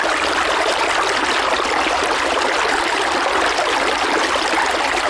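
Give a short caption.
Steady rushing water with a fine trickling, crackling texture, even in level throughout.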